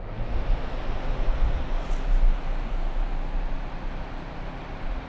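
A sharp click, then a small clip-on electric fan running with a steady rush of air.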